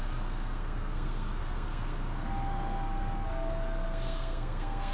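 Subway train running, heard from inside the car: a steady heavy rumble, with a faint whine coming and going in the middle and a short hiss about four seconds in.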